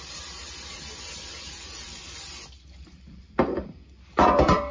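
Aerosol can of butter-flavour cooking spray hissing steadily for nearly three seconds as it coats a metal loaf pan, then stopping abruptly. Two knocks of the metal pan follow near the end, the second with a short ring.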